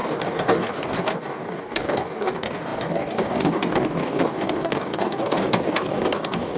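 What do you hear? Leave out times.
Hail and heavy rain drumming on a car's roof and windshield, heard from inside the cabin: a steady loud hiss of rain with many sharp clicks of hailstones striking.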